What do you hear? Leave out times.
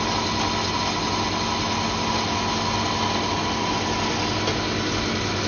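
Homemade pellet boiler running.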